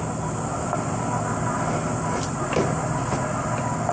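A few faint knocks of footsteps on old wooden deck boards, taken slowly, three light steps over a quiet background.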